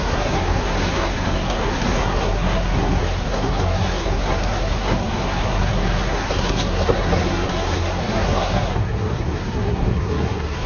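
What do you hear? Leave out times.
Small Honda outboard motor running steadily at trolling speed, a low hum under water rushing past the aluminium hull and wind buffeting the microphone.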